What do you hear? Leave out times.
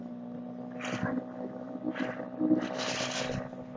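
Steady low hum under intermittent handling noises.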